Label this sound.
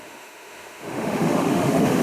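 water splashing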